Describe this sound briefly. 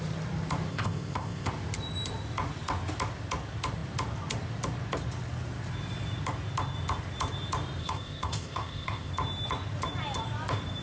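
Steel cleaver chopping roast pork on a thick round wooden chopping block.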